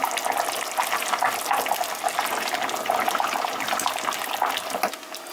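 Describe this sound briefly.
Seaweed soup boiling hard in a stainless steel pot: a steady rush of bubbling with many quick crackling pops.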